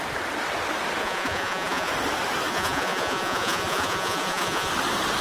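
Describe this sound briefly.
Shallow river running over rocks: the steady rushing and splashing of water through small rapids and riffles.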